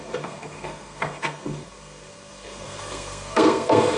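Light clicks and taps as a power cable is handled inside an empty TV cabinet, over a faint steady hum. A sharp, louder knock comes near the end.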